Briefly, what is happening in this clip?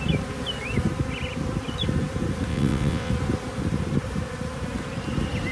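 Honeybees buzzing at the entrance of a hive, a dense, wavering low hum.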